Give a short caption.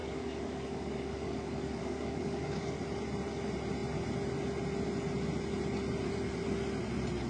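Heavy construction machine's engine running steadily over the noise of flowing water.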